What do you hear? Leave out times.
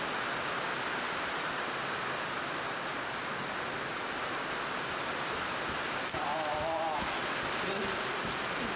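Heavy rain pouring down on the sheet-metal roof of an indoor riding arena, heard from inside as a steady, even hum.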